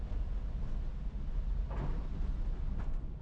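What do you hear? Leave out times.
Cabin sound of an Iveco Crossway city bus driving on a wet road: a steady engine drone and tyre noise.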